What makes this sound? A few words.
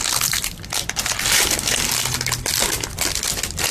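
foil wrapper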